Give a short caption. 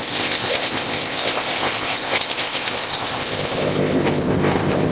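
Bamboo train (norry) running along the rails: a steady, loud, rattling rush with many quick clicks from its wheels on the track.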